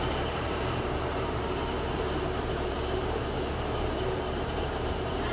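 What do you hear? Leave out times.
Class 150 Sprinter diesel multiple unit standing with its underfloor Cummins diesel engines idling.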